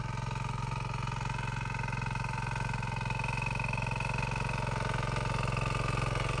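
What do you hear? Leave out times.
Small diesel engine of a walk-behind power tiller running steadily under load as its rotary blades till the soil, getting gradually louder as it comes closer.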